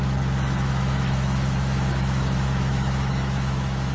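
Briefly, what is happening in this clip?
Antique tractor engine running steadily, driving a Foley Belsaw M14 circular sawmill.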